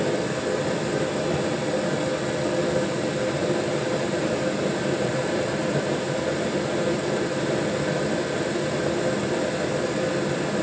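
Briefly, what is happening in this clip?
Backyard foundry furnace blower running with a steady rushing noise and hum while aluminum is poured into a sand mold.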